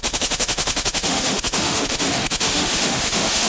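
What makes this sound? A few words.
gunfire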